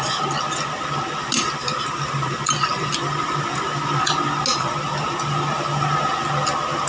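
Close-up eating sounds: chopsticks clicking against a ceramic bowl several times, loudest about one and a half and four and a half seconds in, with chewing between, then a hissing slurp of spaghetti noodles near the end. A steady hum runs underneath.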